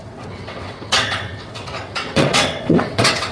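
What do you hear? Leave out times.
Black wire dog crate rattling and clinking as it is handled: a dozen or so irregular sharp metallic clanks.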